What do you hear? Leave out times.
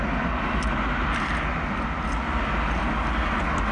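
Car engine idling, heard from inside the cabin.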